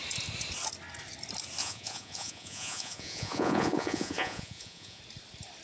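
Hand peelers scraping the skin off bottle gourds in short strokes, with a louder rattle lasting about a second a little past halfway.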